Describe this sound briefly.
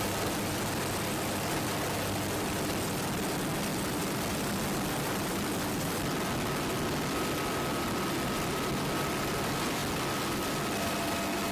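Military helicopter turbine engines and rotors running close by, a loud, steady din with a high whine.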